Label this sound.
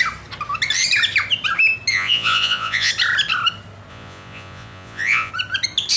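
cockatiel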